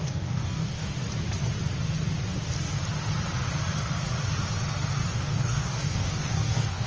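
Steady outdoor background noise: a low rumble with an even hiss above it and a few faint ticks.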